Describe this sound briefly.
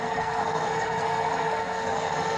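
Drill press running in its high speed range while a letter-I twist drill cuts into a metal workpiece; the sound is steady and even in pitch throughout.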